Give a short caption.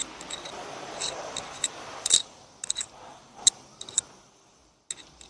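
Car-wash foam brush scrubbing the wet bodywork and grille of a car.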